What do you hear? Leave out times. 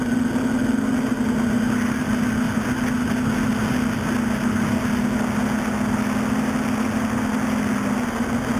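NL-650 quadcopter's motors and propellers droning steadily at one pitch, heard close up from the camera on the craft.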